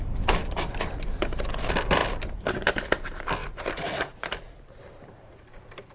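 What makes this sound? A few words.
typewriter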